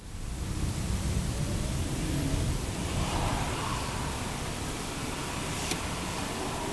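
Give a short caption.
Steady low rumble of engine and road noise inside a moving car's cabin, with a few gentle swells.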